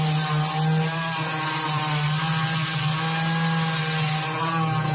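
Pneumatic orbital sander running steadily against steel edges, a constant hum with a high hiss, smoothing out grinding marks and taking off sharp edges.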